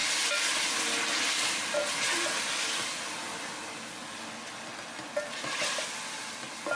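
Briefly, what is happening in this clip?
Chicken curry sizzling in an aluminium pot, with a little water just added.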